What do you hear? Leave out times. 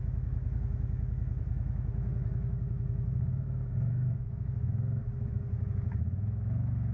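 CFMOTO ZFORCE 950 side-by-side's V-twin engine running under load, its note rising and falling with the throttle.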